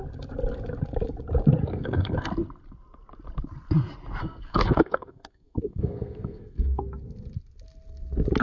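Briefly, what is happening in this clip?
Muffled underwater water noise as heard through a submerged camera: gurgling and bubbling that swells and fades.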